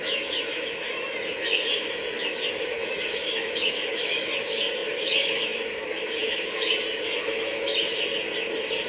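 Birds chirping and tweeting continuously over a steady background hum, an outdoor park ambience.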